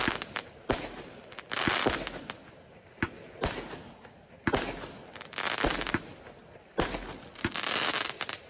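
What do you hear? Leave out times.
Fireworks going off.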